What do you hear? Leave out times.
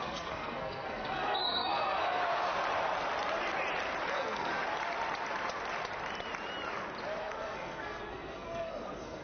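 Basketball game sound in an arena: a ball bouncing on the court amid crowd noise and voices.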